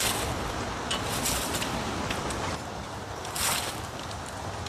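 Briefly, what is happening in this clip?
Gear handling while a saddle hunting platform and its rope tether are rigged on a tree trunk: scattered sharp metal clicks and clinks over rustling of clothing, rope and dry leaves, with a few short swells of noise.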